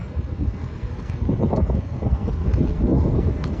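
Wind buffeting a phone's microphone in gusts, a rumbling that swells about one and a half seconds in.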